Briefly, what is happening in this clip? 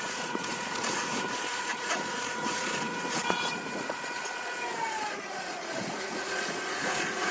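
BURT wood lathe spinning a glued-up block of coloured wood while a hand-held turning tool cuts into it, giving a rough, scratchy noise of shavings tearing off.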